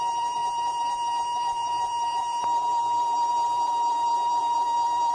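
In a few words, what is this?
CNC spindle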